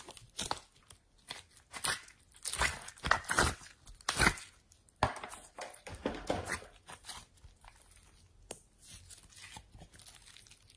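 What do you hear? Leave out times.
Slime being squeezed, stretched and pulled by hand, giving irregular sticky crackles, pops and tearing sounds.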